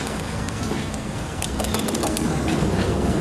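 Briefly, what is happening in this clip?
Sliding doors of a 1982 West Coast hydraulic elevator opening as the car arrives at the landing.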